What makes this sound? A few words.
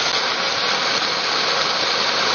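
frying meat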